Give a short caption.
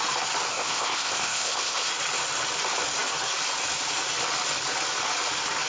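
Tyco Doctor Dreadful Ice Scream Machine being hand-cranked: its plastic crank and gears turn the chilled drum through the chocolate mix in the tray while the mix freezes onto the drum. The sound is a continuous, even swishing whir with no distinct clicks.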